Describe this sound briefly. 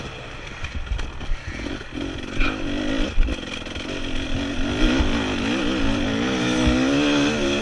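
Dirt bike engine revving up and down repeatedly under hard riding.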